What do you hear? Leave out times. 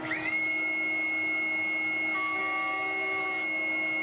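CNC mill-turn machine cutting a metal gear part.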